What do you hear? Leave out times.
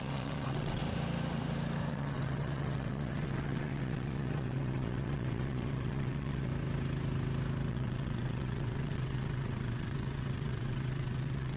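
Craftsman 26-inch two-stage snowblower's gas engine running steadily while the machine throws snow.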